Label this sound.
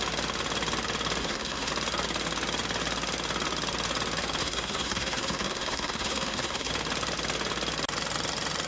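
drilling rig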